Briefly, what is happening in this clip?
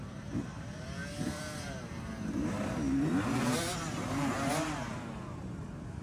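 Dirt bike engine running and revved in several bursts that rise and fall in pitch.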